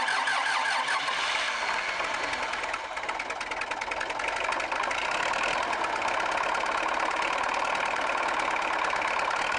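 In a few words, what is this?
tractor engine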